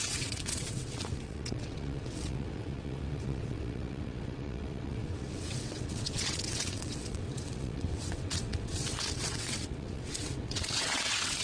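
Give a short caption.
A paper receipt and a paper takeout bag being handled and crumpled.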